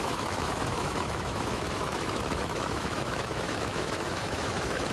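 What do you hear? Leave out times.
Heavy rain and wind beating steadily on a camping tent in a thunderstorm, heard from inside the tent.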